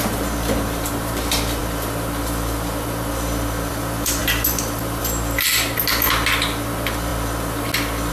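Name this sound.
spray can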